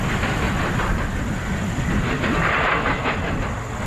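CSX freight train of diesel locomotives hauling double-stack container cars, passing with a steady low rumble and a scattered hiss of wheel and rail noise.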